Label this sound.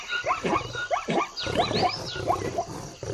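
wild animal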